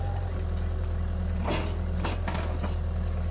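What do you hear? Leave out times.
Caterpillar 305.5E2 mini excavator's diesel engine running steadily under work, with scattered sharp knocks from the machine digging and a couple of brief squeaks.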